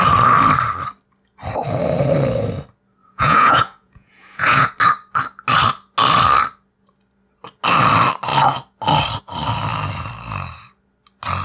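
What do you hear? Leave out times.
A voice actor performing cat-monster vocal sounds: a string of separate guttural growls, grunts and breathy creature noises, each cut off to silence.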